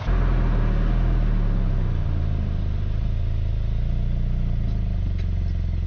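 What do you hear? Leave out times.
Road and wind rumble from a moving Hyundai Santa Cruz pickup, picked up by a camera mounted underneath it near the suspension.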